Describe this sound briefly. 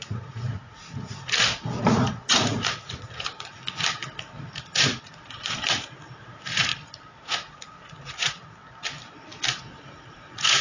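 Plastic 4x4 speed cube turned fast by hand: irregular sharp clicks as the layers turn and snap into line, sometimes several in quick succession.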